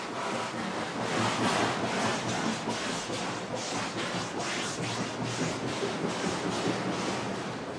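Steam locomotive letting off steam: a loud, dense hissing rush with repeated pulses.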